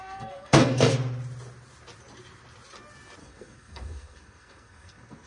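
A goat gives one short bleat at a steady pitch. About half a second in comes a loud metallic clank with a low ringing tail from the metal milking stand, then a fainter second call and a soft thump.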